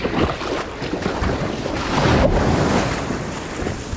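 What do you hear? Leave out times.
Shallow surf washing up over wet sand, with wind buffeting the microphone and a few splashes and knocks as the skimboard is handled in the wash.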